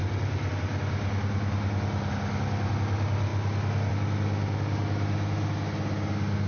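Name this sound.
truck engine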